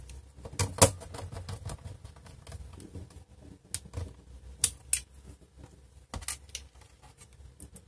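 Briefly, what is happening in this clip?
Irregular clicks and taps of small screws and a screwdriver against a laptop's plastic base as the screws are fitted back in, with a few sharper knocks scattered through.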